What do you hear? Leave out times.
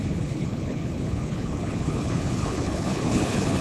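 Ocean waves breaking on the shore: a steady rushing wash.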